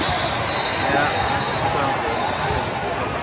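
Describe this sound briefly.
Volleyball tournament hall: many voices chattering, with scattered sharp thuds of balls being hit and bouncing on the courts, and short high tones now and then.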